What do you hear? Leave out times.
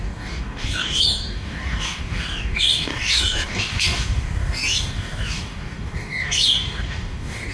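Rainbow lorikeets calling, with many short, shrill chirps and squawks in quick succession.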